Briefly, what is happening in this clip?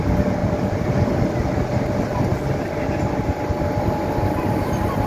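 Small fishing boat's engine running steadily as the boat motors out across the harbour, with wind on the microphone.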